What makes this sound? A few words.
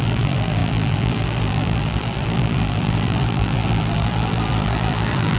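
car engine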